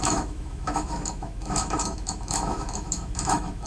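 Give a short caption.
Metal post of a pet barstool being twisted into its plastic conical base.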